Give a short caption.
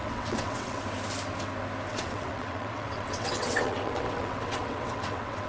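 Steady low hum with a faint high tone over it, and scattered faint ticks and clicks.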